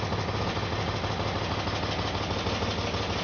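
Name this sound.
hydraulic breaker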